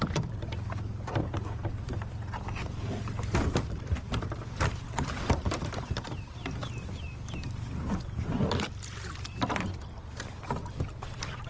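Water splashing and sloshing around plastic kayaks during a T-rescue of a swamped sit-inside kayak, with scattered hollow knocks of hulls and paddles over a steady low rumble.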